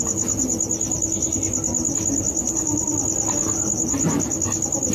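Cricket chirping: a steady, high-pitched trill pulsing several times a second. A single soft knock about four seconds in.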